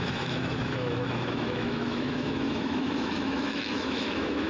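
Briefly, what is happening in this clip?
Several racing sport-truck engines running at speed as a pack passes.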